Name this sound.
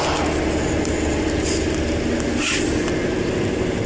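mechanical hum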